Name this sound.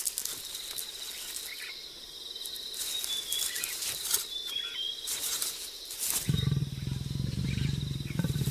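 leopard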